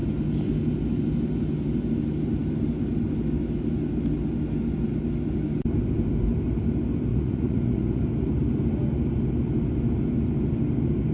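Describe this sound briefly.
Boeing 737 jet engines and cabin noise heard from inside the cabin while taxiing.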